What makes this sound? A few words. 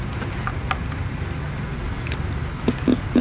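loudspeaker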